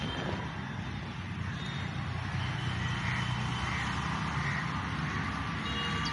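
Steady urban outdoor background: a low hum of distant traffic, with a few faint, short high tones now and then.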